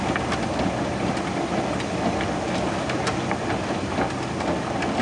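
Excavator-mounted ALLU screening bucket running, its rotating screen sifting soil that pours down into the trench, over the excavator's steady diesel engine. Scattered sharp clicks sound through the steady noise.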